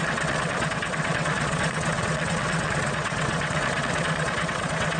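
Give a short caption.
Harley-Davidson V-twin running steadily, with noise from the primary chain drive heard close at the primary cover. The owner ties the noise to the Baker DD6 kit's larger 28-tooth motor sprocket, longer primary chain and thicker chain adjusting shoe, since it goes away with the stock primary parts back in.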